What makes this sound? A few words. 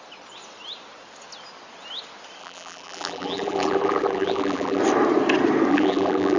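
bird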